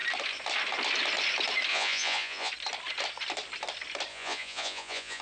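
Horse's hooves clopping and carriage wheels rattling as a horse-drawn carriage pulls away, a dense run of knocks that fades as it goes.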